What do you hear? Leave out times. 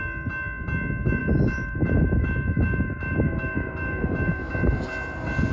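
Railroad grade-crossing warning bell starting up and ringing in a fast, even, steady clang as a freight train approaches. Wind gusts buffet the microphone underneath.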